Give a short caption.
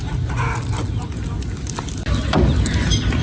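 Chickens clucking faintly.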